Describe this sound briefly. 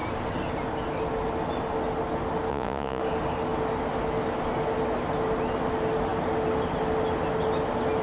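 An approaching electric locomotive hauling a freight train gives off a steady electric hum or whine with a low rumble under it, growing slowly louder as it nears.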